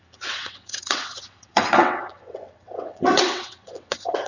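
Cardboard box and packaging of a makeup palette being handled and opened: a series of irregular rustles, scrapes and sharp cracks.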